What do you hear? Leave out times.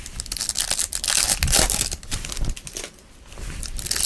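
Topps Match Attax Chrome card-pack wrappers being torn open and crinkled by gloved hands, in two main bouts of tearing and rustling with a quieter stretch between.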